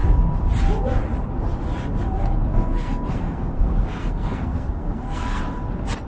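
Outdoor background noise: a steady low rumble with scattered soft scuffs and rustles.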